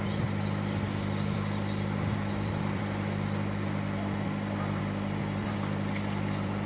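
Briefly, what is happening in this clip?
A boat's engine idling, a steady low hum at an unchanging pitch.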